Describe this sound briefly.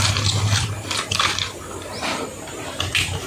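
Dry banana bracts rustling and crackling faintly as they are handled and laid in place by hand.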